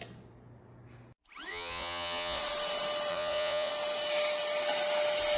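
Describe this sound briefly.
A few light handling clicks.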